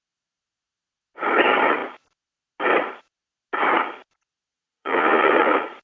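Four short bursts of hiss over a space-to-ground radio loop, each cutting in and out abruptly with dead silence between; the last and longest comes about five seconds in.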